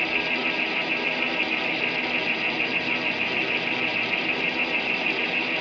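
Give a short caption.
Live ambient drone from an effects-pedal and loop rig: a dense, steady wall of sustained tones with a bright hiss on top.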